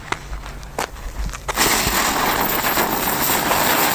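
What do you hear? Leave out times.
Katan Camellia Flower Mini ground-spinner firework.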